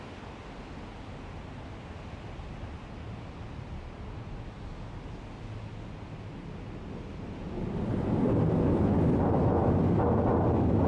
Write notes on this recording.
Trens, cotxes i aigua sota el pont. Trains, cars and water under the bridge. Trenes, coches y agua debajo del puente.